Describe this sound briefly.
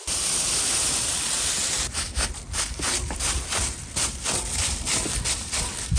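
Crumpled plastic film rustling against the painted steel of a motorcycle fuel tank.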